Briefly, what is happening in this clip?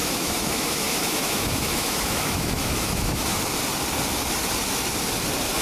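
Ocean surf breaking and washing up the beach in a continuous rushing hiss, with wind buffeting the microphone as a low rumble.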